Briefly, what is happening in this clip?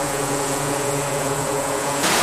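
F/A-18 Super Hornet jet engines running up on a carrier flight deck with a rising whine.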